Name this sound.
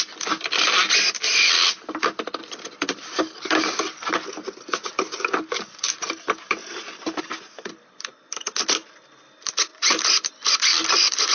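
cordless drill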